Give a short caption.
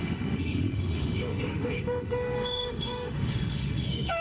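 Motorcycle engines running as a parade of bikes passes, with horns honking in long, overlapping blasts throughout.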